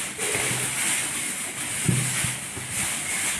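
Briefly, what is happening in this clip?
Fingers mixing rice with chicken curry on a metal plate: a faint, steady rustle.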